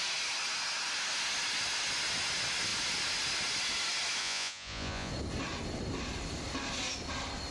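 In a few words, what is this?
steam locomotive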